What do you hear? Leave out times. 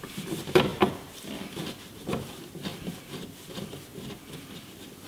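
Screwdriver and the old thermostat's plastic base being handled at the wall: scattered light clicks, taps and scrapes as its mounting screws are backed out.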